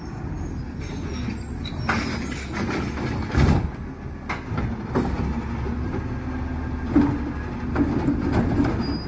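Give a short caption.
Automated side-loader garbage truck pulling up with its engine running, and a few sharp clanks and bangs as its hydraulic arm grabs, lifts and dumps a recycling cart. The engine revs up, rising in pitch, before the sound cuts off abruptly and another garbage truck's engine is heard running as it approaches.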